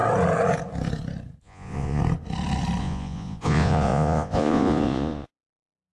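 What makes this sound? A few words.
tiger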